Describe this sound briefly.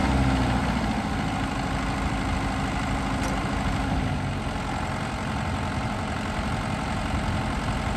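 Deutz D7206 tractor's air-cooled six-cylinder diesel running, as the tractor is driven at low speed.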